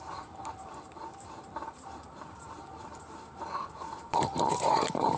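Stone roller grinding spice paste on a flat stone slab (shil-nora), rubbed back and forth in quick gritty strokes about four a second. The strokes are faint at first and become loud and close about three-quarters of the way through.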